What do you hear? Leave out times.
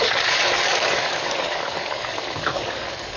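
Peeled shrimp sizzling in hot oil in a wok, flash-fried (passed through oil) before the sauce goes on. A few light clicks come first.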